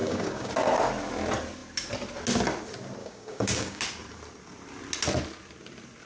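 Two Beyblade spinning tops clashing in a plastic stadium: a series of sharp plastic clacks, some in quick pairs, as the tops knock into each other and the stadium wall, growing quieter toward the end.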